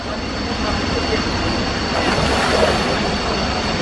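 Steady rush of a waterfall pouring into its plunge pool, with a splash of a person diving into the pool about two and a half seconds in.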